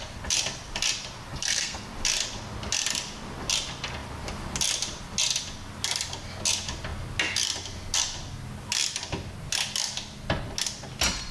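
Hand ratchet wrench clicking in short bursts, about two a second, on each return stroke as it backs out a rear suspension arm bolt.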